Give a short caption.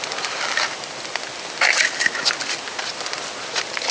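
Wood campfire crackling, with scattered sharp pops, over short bursts of rustling and crunching as someone moves in the snow beside it.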